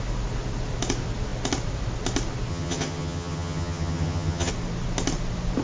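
Computer mouse clicks: about seven single clicks, spaced half a second to a second or more apart, over a low steady hum.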